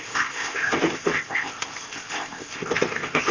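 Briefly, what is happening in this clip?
Ducks dabbling and drinking at a plastic poultry waterer, a rapid, uneven clatter of bills in water and against the plastic.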